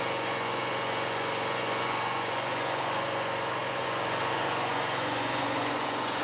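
Small air-cooled petrol engine on a homemade log splitter, driving its hydraulic pump, running steadily, then slowing and cutting off near the end.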